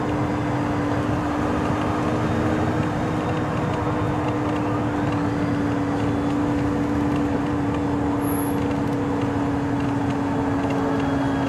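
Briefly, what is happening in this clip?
Car driving at highway speed, heard from inside the car.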